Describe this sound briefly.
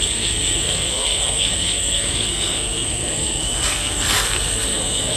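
Night chorus of crickets and other insects: a steady, high-pitched shrilling at two pitches.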